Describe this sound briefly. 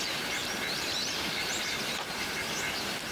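Many small birds giving short, high chirping calls throughout, over a steady background hiss.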